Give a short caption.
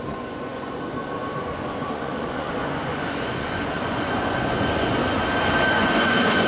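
Boeing 737-8 MAX's CFM LEAP-1B turbofans at takeoff power as the jet comes down the runway and climbs past.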